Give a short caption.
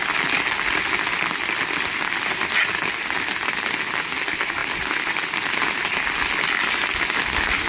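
Heavy rain falling steadily as a dense, even hiss, with scattered sharp taps here and there.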